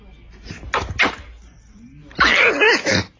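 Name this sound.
dog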